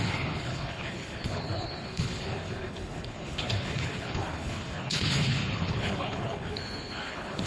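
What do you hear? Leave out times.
Indistinct voices echoing in a large gymnasium, with a few sharp knocks like a ball bouncing on the hardwood court.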